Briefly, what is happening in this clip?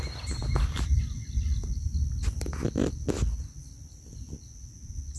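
Outdoor dusk ambience.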